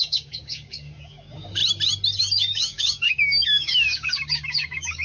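Oriental magpie-robin singing: a few sharp notes, then after a short pause a fast, dense run of varied whistles and chirps.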